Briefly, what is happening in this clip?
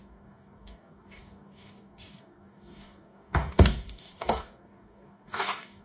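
Kinetic sand being worked by hand: crumbled, scraped level across a plastic mold with a knife and pressed into a plastic mold, making scattered soft crisp crackles and scrapes.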